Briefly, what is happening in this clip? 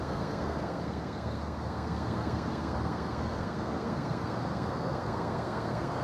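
Steady low rumble and hiss of outdoor background noise, with no single event standing out.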